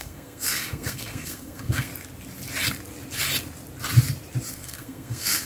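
Stiff yeasted bread dough, grown too heavy for the whisk, being worked in a bowl: soft squelching strokes about every two-thirds of a second, with a few dull knocks.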